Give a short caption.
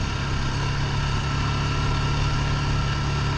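Polaris Sportsman ATV engine running steadily while riding a dirt trail, heard close up from the machine.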